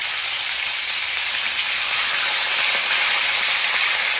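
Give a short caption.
Chunks of marinated goat meat searing in very hot oil in an aluminium pot, a steady sizzle.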